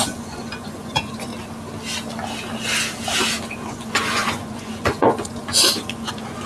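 Hand-eating sounds: fingers picking rice and meat off plates and a banana leaf, with chewing, soft rustles and a few light clinks against the plates, the sharpest about four and a half seconds in. A faint steady low hum sits underneath.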